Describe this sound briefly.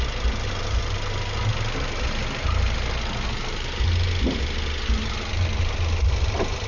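A Toyota Rush's four-cylinder VVT-i petrol engine idling steadily, with scattered light clicks and knocks.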